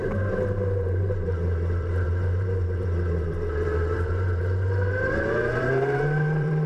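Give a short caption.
Sport motorcycle engine running under way, heard from close beside the rear footpeg, its pitch rising and falling over and over as the throttle opens and closes, with a few sharp brief dips.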